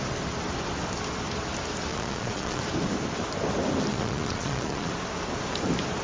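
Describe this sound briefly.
Steady rain falling, with gentle thunder rumbling low underneath.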